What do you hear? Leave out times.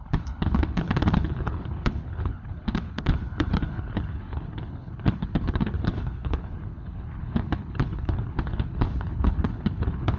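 Fireworks display: many rapid, irregular bangs and crackles from aerial shells over a low rumble.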